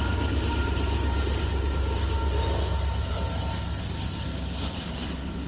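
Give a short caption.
Norfolk Southern freight train passing: a steady low rumble of the locomotives and cars with wheel-on-rail clatter and a thin, steady high tone.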